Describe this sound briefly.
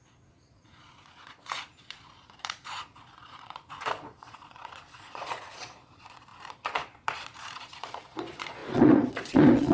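Craft paper being handled and cut with scissors: intermittent rustling, scraping and snips.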